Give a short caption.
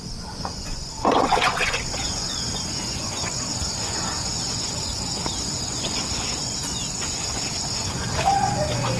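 A steady, high-pitched chorus of insects.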